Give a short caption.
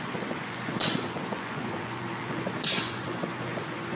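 Roman candle firing.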